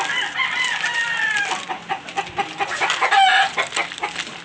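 A rooster crowing: one long call that slowly falls in pitch over the first two seconds, then a shorter, louder call about three and a half seconds in. Light clicking and rustling of plastic sachet packets being handled runs underneath.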